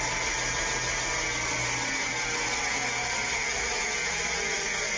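An electric bike's rear hub motor spinning the raised rear wheel under pedal assist, a steady mechanical whir.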